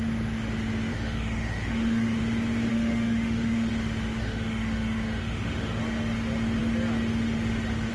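Boat engine running steadily, a low rumble with a constant hum.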